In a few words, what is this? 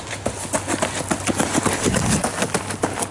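footsteps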